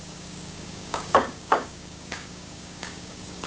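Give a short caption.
Celluloid table tennis ball clicking off the bat and table during a serve.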